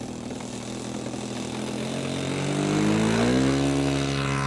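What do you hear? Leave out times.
Radio-controlled Ju 87 Stuka scale model's engine and propeller in flight.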